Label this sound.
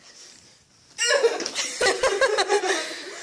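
laughter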